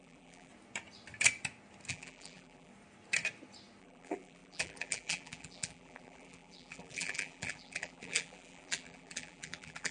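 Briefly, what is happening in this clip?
Scattered light clicks and taps of plastic LEGO parts as hands handle and adjust a toy truck's cab, coming at irregular intervals.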